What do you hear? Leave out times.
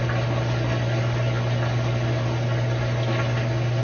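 Whirlpool WTW4816 top-load washer draining: the drain pump hums steadily as the wash water is pumped out of the tub.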